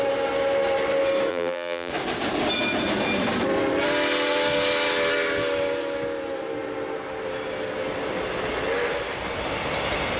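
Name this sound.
steam whistle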